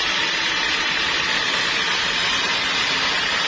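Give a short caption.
Homemade band sawmill running and sawing through a trembesi (rain tree) log: a steady, high-pitched whine and hiss from the blade in the wood, with the saw's motor running underneath.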